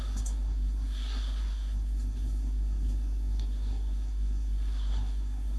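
Steady electrical mains hum at about 50 Hz with its overtones, the loudest thing throughout. A soft breath from a man with a head cold about a second in and again near five seconds, and a single click about three and a half seconds in.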